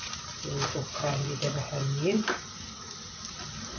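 Diced onions sizzling in oil in a frying pan, with a few sharp knocks of a wooden spatula against the pan.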